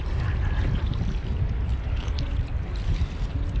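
Steady low wind rumble on the microphone over water lapping and trickling close by, with a few faint clicks.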